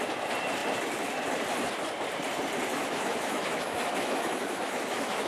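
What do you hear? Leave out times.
Long Island Rail Road Bombardier M7 electric commuter train passing close by, its wheels on the rails making a steady loud rumble.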